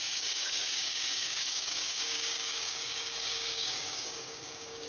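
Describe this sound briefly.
Water poured in a steady stream from a jug into a karai of fried vegetables and spice paste, splashing into the masala.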